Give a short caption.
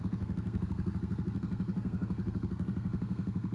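2013 Suzuki S40 Boulevard's 652 cc air-cooled single-cylinder engine idling steadily through a Delkevic slip-on exhaust with its baffle installed. It sounds comfortably loud, with an even pulse and no revving.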